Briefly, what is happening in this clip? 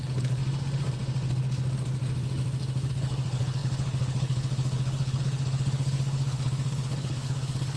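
Engine of a moving vehicle running steadily, heard from inside the vehicle as a low drone.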